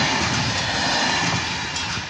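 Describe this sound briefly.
Covered sliding-wall freight wagons rolling past close by, a steady loud rumble and clatter of wheels on rails.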